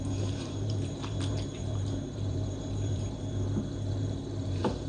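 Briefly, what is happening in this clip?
A plastic slotted spatula cutting into a cheese-topped zucchini and egg bake in a glass baking dish.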